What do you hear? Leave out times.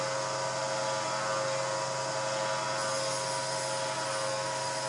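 Table saw running at speed.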